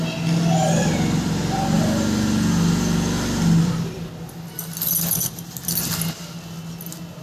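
A metal ladle stirring a watery curry in an aluminium pressure cooker pot, scraping and clinking against the metal in a short flurry about four and a half to five and a half seconds in. A steady low hum runs underneath.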